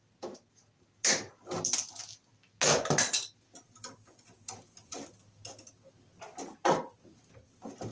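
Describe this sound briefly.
Irregular clicks, ticks and rustles of yellow 12/2 electrical cable and its wires being handled and pulled by hand, with a few sharper snaps.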